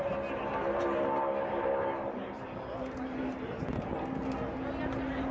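A NASCAR Cup car's V8 engine at full throttle on a single-car qualifying lap, heard across the track, its note dropping to a lower pitch about halfway through.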